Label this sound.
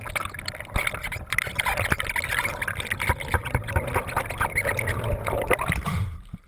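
underwater water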